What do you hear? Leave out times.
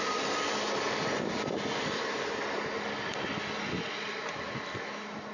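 Renfe Series 121 electric multiple unit pulling out.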